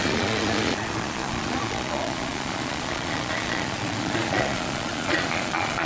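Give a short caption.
Woodworking workshop noise.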